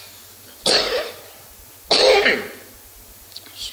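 A man coughing twice, once about a second in and again, a little longer, about two seconds in.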